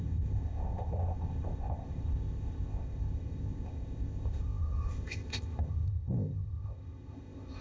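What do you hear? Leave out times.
Steady low rumble.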